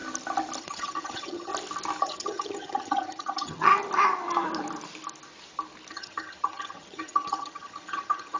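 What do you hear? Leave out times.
Water running from a tap and splashing, with a steady patter of drips.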